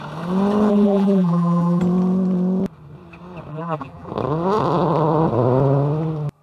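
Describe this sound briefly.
Rally car engines revving hard.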